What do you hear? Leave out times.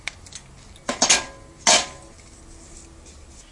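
Ratchet wrench clicking in quick bursts while undoing bolts on a rusty steel motorcycle frame, with scattered sharp metal knocks.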